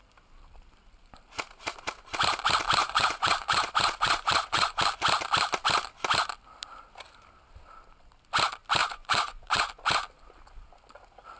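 Airsoft rifle firing rapid single shots, about five a second, starting about a second in and running for some five seconds. After a short pause comes a second, shorter string of shots.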